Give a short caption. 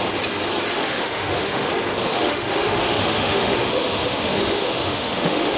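Wood-Mizer LT70 diesel band sawmill running through a poplar log.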